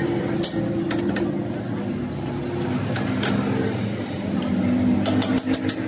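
Metal lathe running with a steady hum, with sharp metallic clicks and knocks: a few spread apart, then a quick run of them about five seconds in.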